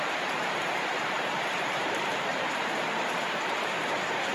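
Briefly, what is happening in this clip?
Steady rain falling at night, an even, unbroken hiss that keeps the same level throughout.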